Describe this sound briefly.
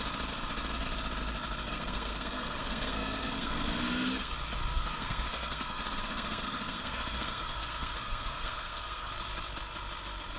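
Dirt bike engine pulling away from a stop and running along at riding speed.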